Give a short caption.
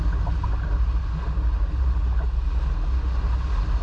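Steady wind buffeting the microphone with water rushing past, aboard a sailboat under way.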